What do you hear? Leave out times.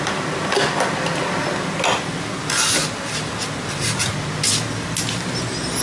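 Small screwdriver undoing the screws of a solar charge controller's terminal access cover, with scattered light clicks and taps of the tool and cover being handled.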